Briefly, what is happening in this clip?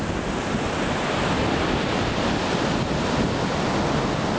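Surf washing onto a beach, with wind buffeting the microphone.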